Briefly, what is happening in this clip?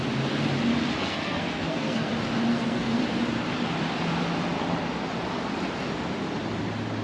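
Steady rain hiss on a wet city street.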